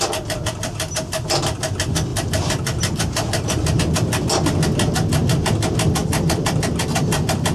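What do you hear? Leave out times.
Cab of an SNCF Z 5300 electric multiple unit: two short loud hisses and scattered clicks from the cab equipment.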